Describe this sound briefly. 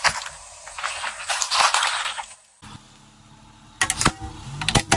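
A car tyre crushing objects in short clips: a stretch of crackling and crunching.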